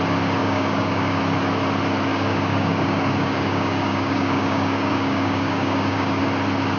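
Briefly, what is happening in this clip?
Steady background hum and hiss with no distinct events: constant low hum tones under an even noise, the room or recording setup's own noise.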